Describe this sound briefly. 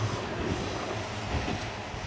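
Izuhakone Railway electric train running away along the track, its wheels clicking over rail joints and its rumble fading steadily as it recedes.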